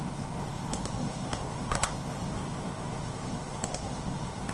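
Computer keyboard typing: scattered keystrokes, a few at a time with short pauses, over a steady low hum.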